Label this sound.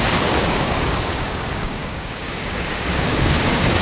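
ocean waves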